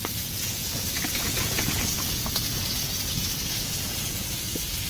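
Chicken sizzling on a griddle plate over a cassette gas stove's burner: a steady frying hiss with scattered small pops of spattering fat.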